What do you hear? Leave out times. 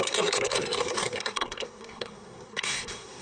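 Hand-crank Singer 15K80 sewing machine stitching leather.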